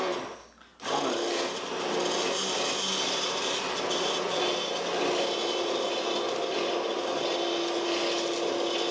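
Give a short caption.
Immersion blender running in a stainless steel bowl, puréeing chopped vegetables, its motor pitch shifting as it is worked up and down through the mix.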